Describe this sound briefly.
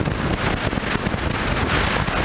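Steady wind rushing over the microphone of a camera on a motorcycle rider at highway speed, with the bike's running and road noise underneath.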